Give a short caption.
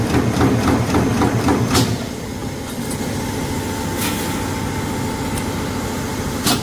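High-speed radial wire spot welding machine for fan guards running, a rapid, even mechanical clatter as it welds the radial wires to the inner ring.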